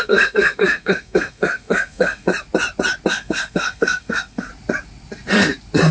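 A man laughing helplessly off camera: short breathy bursts about five a second that fade away over several seconds. Near the end a steady buzzing tone holds for about a second and a half.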